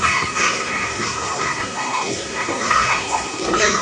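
Children's voices: high-pitched, excited chatter and calls over a busy background of other voices.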